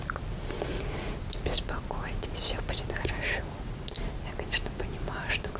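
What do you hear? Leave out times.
A woman whispering close to the microphone, with frequent small mouth clicks between the soft, breathy words.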